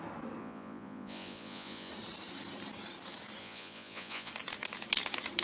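Aerosol can of black spray paint spraying onto a satellite dish: a steady hiss that starts about a second in, with a run of sharp clicks over the last two seconds.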